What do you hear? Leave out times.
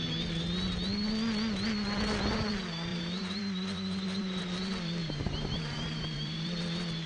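X550AIOP multicopter's electric motors and propellers heard from its onboard keychain camera: a steady buzz with a thin high whine, both wavering up and down in pitch as the throttle changes, over low wind buffeting on the microphone.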